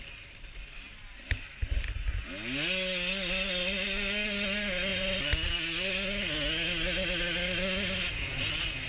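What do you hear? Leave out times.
Single-cylinder two-stroke engine of a 1989 Yamaha YZ125 enduro bike, heard from on board, revving hard. Its pitch rises again and again as it accelerates and shifts up through the gears, holds high, and drops off briefly before pulling again. Scattered thumps are heard throughout.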